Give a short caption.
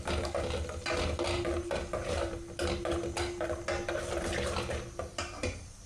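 Ginger-garlic paste sizzling in hot oil in an aluminium pot.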